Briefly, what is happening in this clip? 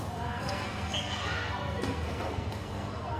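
Badminton rally: a shuttlecock hit back and forth with sharp, repeated racket strikes, with sneakers squeaking on the court floor and voices in the hall.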